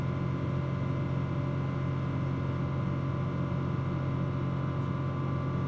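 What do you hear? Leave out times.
Rolls-Royce Trent 800 turbofan on a Boeing 777 during the climb after takeoff, heard through the cabin window.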